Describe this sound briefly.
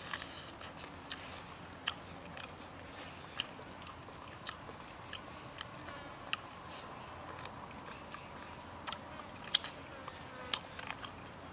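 Insects chirring steadily in the background, broken by scattered sharp clicks and smacks of someone eating a grilled chicken leg off the bone.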